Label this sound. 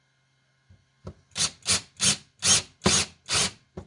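cordless drill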